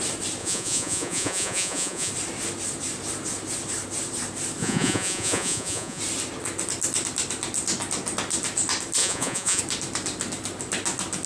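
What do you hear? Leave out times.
Hands rubbing and stroking the bare skin of a calf in a massage.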